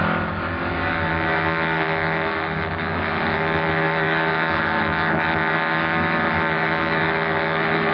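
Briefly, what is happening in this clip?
A car engine running at a steady pitch.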